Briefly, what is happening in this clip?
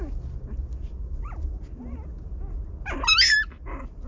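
Puppies whining and whimpering in a string of short, high cries, many of them falling in pitch.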